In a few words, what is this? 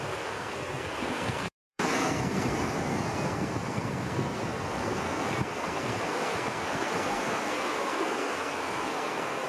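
ocean waves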